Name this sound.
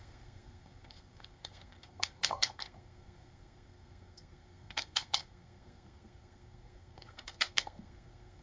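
makeup applicator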